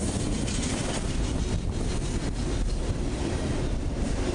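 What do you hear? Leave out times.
Double-stack container cars of a freight train passing close at speed: a steady rumble and rattle of steel wheels on rail with frequent clicks over the joints.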